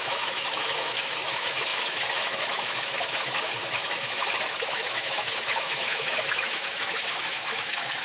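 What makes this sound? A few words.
flowing water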